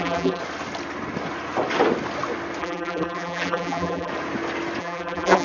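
A boat under way: a steady motor hum under rushing wind, with wind buffeting the microphone in gusts about one and a half seconds in and again near the end.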